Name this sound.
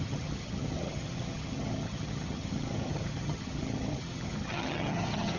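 cat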